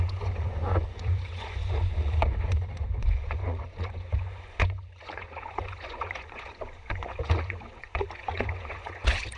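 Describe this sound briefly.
Sea water sloshing and splashing over a surfboard-mounted action camera as the board is paddled through the surf, with a heavy low rumble of water buffeting the camera housing and many sharp splashes, easing off in the later part.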